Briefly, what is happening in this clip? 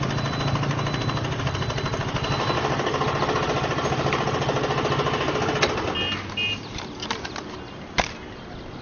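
Street traffic sound: motor scooters and motorcycles passing.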